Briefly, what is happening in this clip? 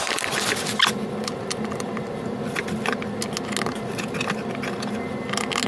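Small pieces of cut stained glass clicking and clinking against one another as mosaic sections are handled and laid down.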